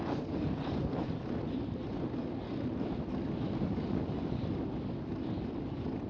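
Steady wind rush buffeting the microphone of an action camera on a mountain bike ridden at about 20 mph.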